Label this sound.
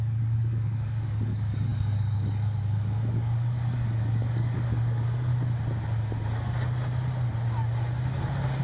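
truck engine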